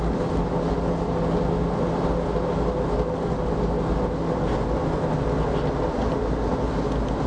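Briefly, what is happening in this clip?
Disneyland Mark VII monorail running at speed, heard from inside its rear compartment. Its rubber tyres make a steady low rumble on the concrete beam, with a few steady humming tones over it.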